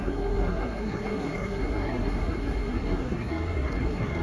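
Toei Oedo Line 12-600 series linear-motor subway car pulling away from a station, heard from inside the car: a low running rumble, with a thin, steady high whine from its Hitachi SiC inverter coming in about a second in.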